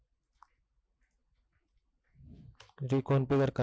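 A few faint computer mouse clicks in a near-quiet stretch, then a man's voice in the last second and a half.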